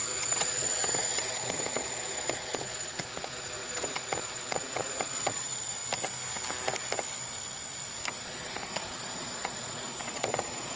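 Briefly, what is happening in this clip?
Four NTM Prop Drive 28-26A 1200kv brushless motors spinning 10x4.5 propellers on a Q450 quadcopter.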